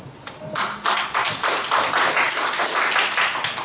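An audience clapping in applause, beginning about a second in and carrying on steadily.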